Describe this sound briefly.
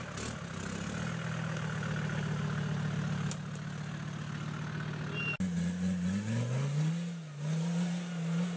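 Land Rover 4x4 engines running off-road: a steady drone from vehicles moving along a dirt track.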